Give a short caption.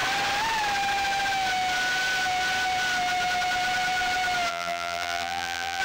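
Diatone GT-R349 quadcopter's motors and propellers whining in flight.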